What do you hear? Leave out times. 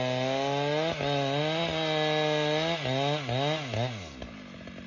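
Large professional chainsaw cutting through trembesi wood under full throttle, its pitch wavering as the chain bogs in the cut and recovers.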